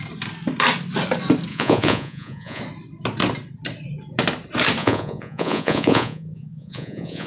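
Irregular clicks, knocks and scrapes of hands handling a CRT television's chassis and wiring harness, over a low steady hum.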